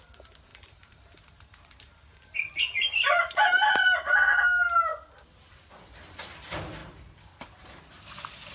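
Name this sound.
rooster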